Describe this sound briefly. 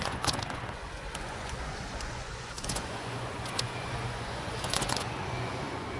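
Road traffic passing close by over a steady low rumble of wind and motion, with scattered sharp clicks and rattles.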